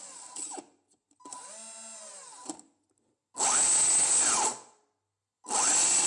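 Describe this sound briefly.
The 540-size brushed electric motors of a 3D-printed RC tank.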